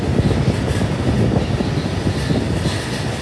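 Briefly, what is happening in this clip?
JR Yokohama Line E233-6000 series electric train running over curved track: a steady wheel-on-rail rumble and rattle, with a faint high squeal from the wheels on the curve coming and going. It grows gradually quieter as the train draws away.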